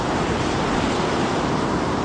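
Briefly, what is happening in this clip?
Ocean surf breaking and washing up the sand, swelling and easing wave by wave, with wind buffeting the microphone.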